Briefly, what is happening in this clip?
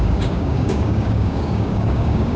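Isuzu KL-LV280N1 city bus under way, heard from inside the cabin: a steady low engine drone over road rumble, with a few light rattles and clicks.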